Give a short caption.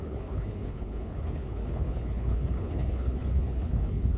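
A Line 4-Yellow electric metro train rolling slowly past on depot track, its wheels and running gear giving a continuous low rumble. A thin, high wheel squeal comes and goes over it.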